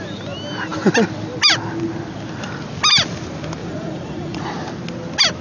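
Adult southern lapwing giving about five sharp, strident calls, each falling steeply in pitch, spaced out with the last two close together near the end: the parent's alarm calls while its chick is handled.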